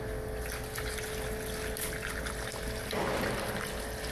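Non-toxic antifreeze pouring from a plastic gallon jug into a funnel on a plastic water tank, with a louder rush of liquid about two and a half seconds in.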